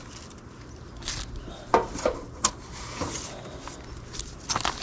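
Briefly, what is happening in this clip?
Keys jangling, with scattered metallic clicks and knocks, as a cluster mailbox compartment is unlocked and opened and the mail taken out.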